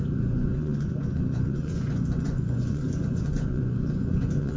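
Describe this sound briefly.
Butter melting and foaming in a skillet, giving faint irregular crackles and sizzle as a spatula stirs it, over a steady low hum.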